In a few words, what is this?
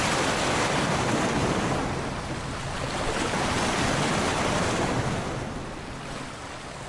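ocean waves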